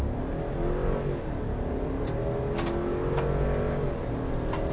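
Chevrolet 6.2-liter V8 at full throttle, accelerating hard from a standstill, heard from inside the truck's cab. The engine note climbs in pitch and drops back several times as the 10-speed automatic upshifts.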